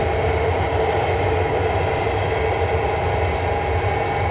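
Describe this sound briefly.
Ilyushin Il-62M's four rear-mounted Soloviev D-30KU turbofans running loud and steady.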